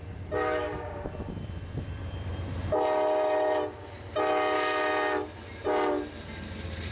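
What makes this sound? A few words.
train horn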